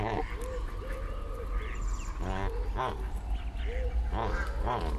Brussels, Parc Pierre Paulus, Ducks Goose and Jar.
Brussels, Parc Pierre Paulus, Canards, oies et Jar.
17 May 2011, 09:56